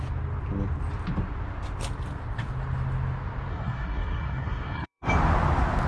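Steady low mechanical hum of a motor running in the background, with a few faint clicks. The sound drops out for a moment about five seconds in.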